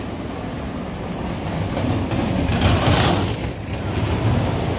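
City street noise: a loud, continuous rushing rumble that swells to its loudest about three seconds in.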